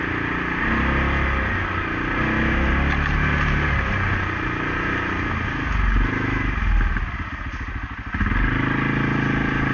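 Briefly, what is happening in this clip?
CFMOTO CForce 500S ATV's single-cylinder engine running as it is ridden.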